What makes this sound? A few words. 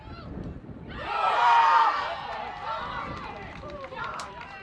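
cheering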